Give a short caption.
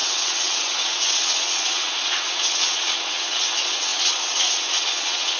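Steady rushing hiss of water circulating through a reef aquarium's filtration, with small swells of trickling and splashing.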